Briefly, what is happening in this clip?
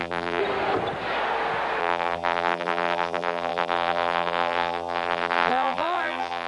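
Steady crowd noise in a basketball arena, with a basketball bouncing on the hardwood court during play.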